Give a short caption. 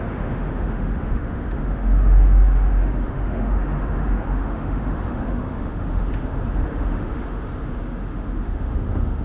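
City street ambience.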